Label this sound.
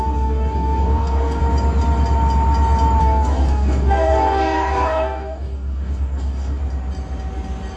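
diesel locomotive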